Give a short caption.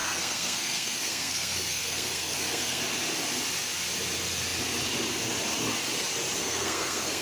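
High-pressure car-wash wand spraying water against a pickup truck's body panels and tyre: a steady, loud hiss with a faint low hum underneath.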